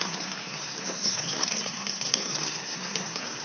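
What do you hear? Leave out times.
Hot oil sizzling and crackling steadily in a skillet as a whole fish fries, with a spatula scraping and stirring in the pan.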